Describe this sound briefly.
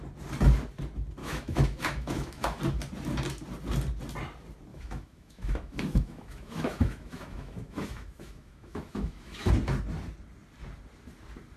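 Plastic packing bags and foam sheets rustling as they are pushed into a cardboard box, with scrapes and knocks of the cardboard as the box is closed and handled.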